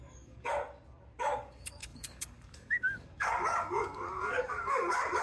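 Dogs whining and yipping: a couple of short yips in the first seconds, then from about three and a half seconds in a continuous run of overlapping high whines and yelps. A few light clicks come about two seconds in.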